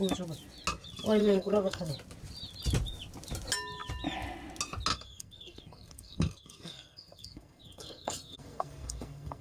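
Chicks peeping over and over in short high chirps, mixed with the clinks and knocks of a metal spoon against pots and dishes at a wood-fire hearth.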